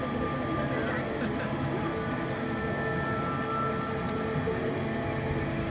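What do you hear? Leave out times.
Monorail train running along its track, heard from inside the car: a steady hum and rumble at an even level.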